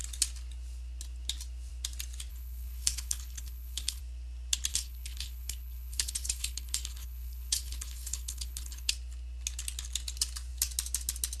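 Computer keyboard being typed on: irregular runs of keystrokes with short pauses between them, over a steady low hum.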